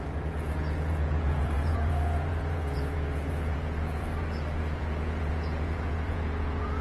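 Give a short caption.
City street traffic on wet pavement.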